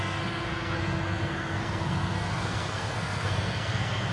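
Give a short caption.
Valtra T234 tractor working with a Schuitemaker forage wagon in a silage field: a steady engine drone.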